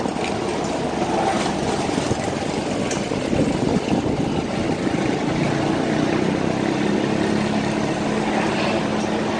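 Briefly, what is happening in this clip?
Steady low rumble of vehicle traffic over a background hiss.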